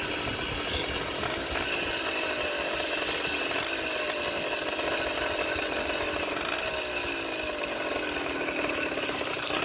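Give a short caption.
Motorized bicycle's small engine running at speed.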